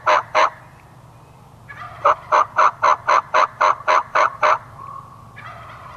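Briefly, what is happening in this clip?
Wild turkey yelping: two long, evenly paced series of about a dozen loud yelps each.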